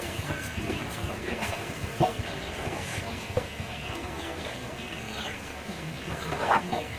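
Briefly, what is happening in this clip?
Chickens clucking faintly in short, scattered calls.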